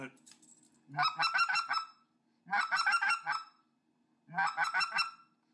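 Specklebelly goose call blown in four short bursts of rapid clucks, about a second apart. This is the speck's cluck, a short burst of five or six clucks that is natural on the water and is used to turn passing birds.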